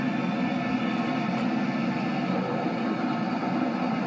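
Steady low rush of wind from a tornado passing close by, played back through a television's speaker.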